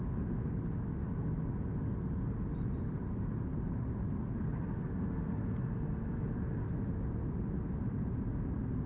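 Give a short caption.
Steady in-flight cabin noise of a Boeing 737 MAX 8: an even low rush of airflow and CFM LEAP-1B engine noise, with a faint steady hum over it.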